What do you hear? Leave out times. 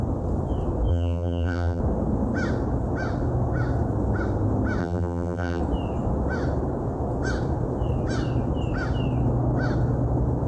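Birds calling in woodland.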